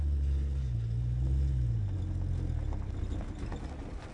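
A car engine running, rising slightly in pitch about half a second in and then dying down, followed by tyres crackling over dirt and gravel as the AMC Pacer rolls up.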